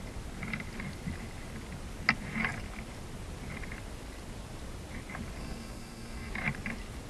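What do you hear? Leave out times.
Kayak paddle strokes.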